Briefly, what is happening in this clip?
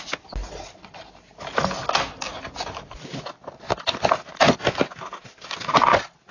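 Hands working on the power-cord clamp and wiring inside an opened plastic vacuum cleaner body: irregular clicks, taps and short scrapes of small parts and a screw against the plastic housing.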